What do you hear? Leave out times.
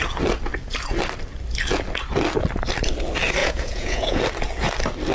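Close-miked teeth biting and crunching through a block of frozen ice, a dense, irregular run of sharp cracks and crunches with no pause.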